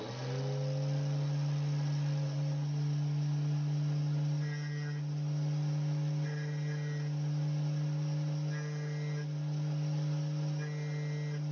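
An angle grinder switched on, spinning up to speed within about half a second and then running steadily. From about four and a half seconds in, short grinding rasps come roughly every two seconds as the teeth of a circular saw blade are put one at a time against the spinning disc to sharpen them.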